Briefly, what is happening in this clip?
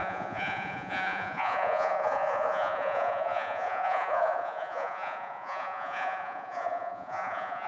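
A dog barking rapidly and repeatedly, short barks following one another almost without pause.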